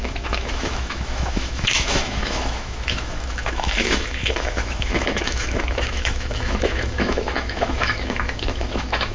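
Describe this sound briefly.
Close-up chewing and crunching of a fried lobster tail with a crushed hot Cheetos crust: irregular wet crackles and bites.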